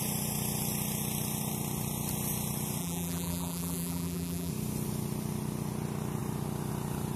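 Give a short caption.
A motor drones steadily.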